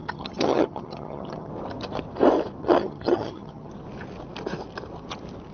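Slurping and chewing thick potato noodles in broth: a slurp about half a second in and three quick, louder slurps in the middle, with small wet mouth clicks between.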